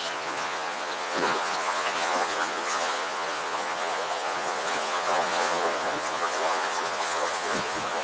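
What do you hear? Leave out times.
Shallow mountain stream running over rocks: a steady rush of water, with a few light clicks now and then.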